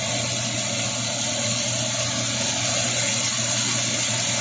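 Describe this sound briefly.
Flour-coated chicken liver pieces deep-frying in hot oil: a steady sizzle.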